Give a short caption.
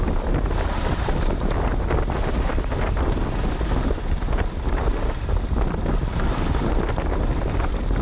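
Wind buffeting the camera's microphone as a skier runs down a groomed piste, with the skis hissing and scraping on the snow in uneven surges.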